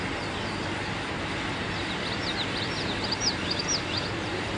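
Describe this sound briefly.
Small birds chirping over a steady outdoor background noise.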